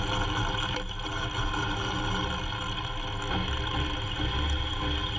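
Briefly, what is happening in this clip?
Kawasaki Z750's inline-four engine pulling away and accelerating.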